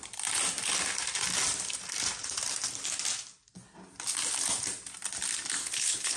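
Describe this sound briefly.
Clear plastic wrap crinkling and crackling as it is peeled off a gift box and crumpled.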